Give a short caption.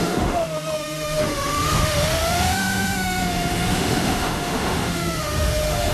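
Quadcopter drone's motors and propellers whining steadily in flight, the pitch wavering slightly.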